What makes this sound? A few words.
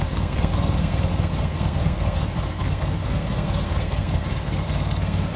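car engine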